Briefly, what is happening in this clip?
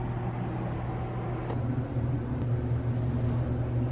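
Steady low hum of a ventilation fan.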